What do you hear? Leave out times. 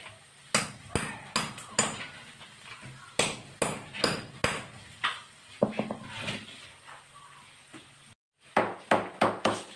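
Hammer blows on a chisel, chipping away concrete and tile from a wall base. The sharp metal strikes come in quick irregular runs.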